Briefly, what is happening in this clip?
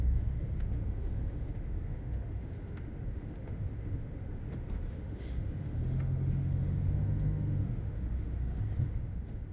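Car cabin noise while driving slowly: a low, steady rumble of engine and tyres on block-paved streets.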